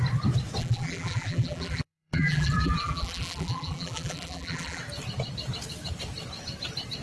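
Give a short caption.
Crow cawing.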